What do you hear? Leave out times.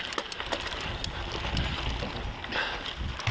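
Kona Kula Deluxe mountain bike descending a rough dirt trail, heard close up from a bar-mounted camera: a steady rumble of tyres on loose dirt, with frequent sharp clicks and knocks as the bike rattles over bumps.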